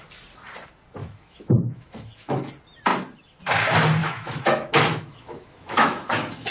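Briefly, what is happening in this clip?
A series of household knocks and thuds in two clusters.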